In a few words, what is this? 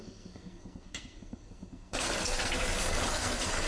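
boiling gravy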